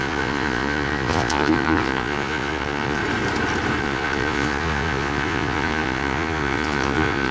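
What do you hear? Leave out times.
Valtra 8350 tractor's diesel engine running steadily while it drives a forestry crane handling logs.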